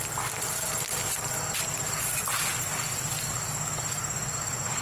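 A few soft scuffs and taps from footsteps in flip-flops, spaced irregularly, over a steady low hum and a faint, steady high-pitched whine.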